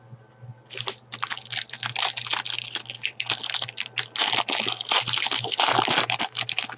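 A foil trading-card pack being torn open and its wrapper crinkled in the hands: a dense, crackling run of tearing and rustling that starts about a second in and is loudest in the second half.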